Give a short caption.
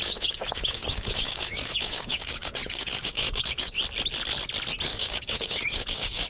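European goldfinches twittering and singing.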